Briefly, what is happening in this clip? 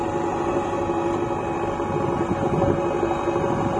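JCB backhoe loader's diesel engine running steadily under hydraulic load as the backhoe arm digs and swings, a constant hum with a fixed whine.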